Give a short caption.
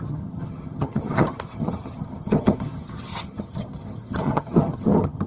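Bar clamps being set on a glued-up wooden board.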